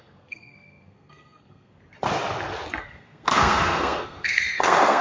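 Two faint short squeaks of shoes on a badminton court mat, then three loud rushing noise bursts of about a second each in the last three seconds.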